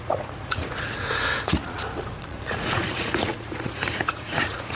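A person chewing a mouthful of food close to the microphone, with soft mouth sounds and scattered small clicks; one sharper click comes a little under two seconds in.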